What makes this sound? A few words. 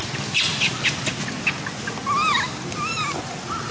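animal calls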